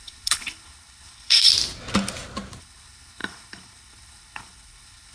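Plastic bottles and caps being handled: a string of irregular clicks and taps, the loudest pair about one and a half seconds in.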